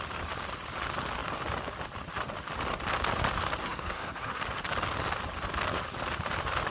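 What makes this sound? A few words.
surf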